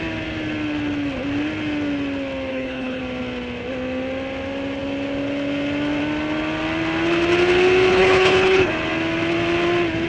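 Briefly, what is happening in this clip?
Sport motorcycle engine under hard track riding. Its note climbs under throttle and drops sharply at each upshift, with a few quick dips where it is shifted down.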